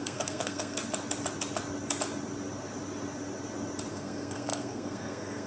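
Computer keyboard keys pressed in a quick run of light clicks for about two and a half seconds, then two single key presses near the end, over a faint steady hum.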